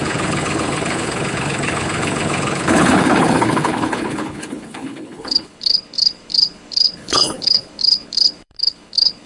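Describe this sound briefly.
Diesel tractor engine idling steadily.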